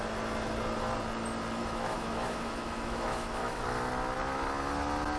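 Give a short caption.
Yamaha Sniper underbone motorcycle engine running under way with wind and road noise.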